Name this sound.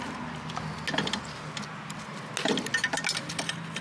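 hand tools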